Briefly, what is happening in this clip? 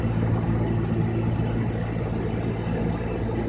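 Steady drone of a light aircraft's piston engine and propeller, heard inside the cabin with rushing air noise.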